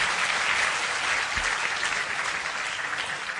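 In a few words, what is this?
audience applause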